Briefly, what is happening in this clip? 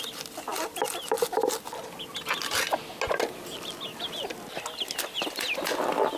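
Chickens clucking and chicks peeping, with sharp knocks and scraping from a cleaver on a wooden chopping board as fish are scaled and cut.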